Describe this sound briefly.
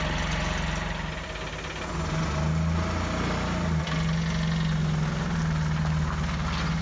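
Fiat 500 engine idling steadily.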